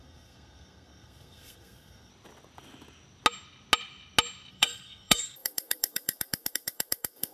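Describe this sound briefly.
A sledgehammer's new wooden handle struck down end-first on a wooden board again and again to seat the head.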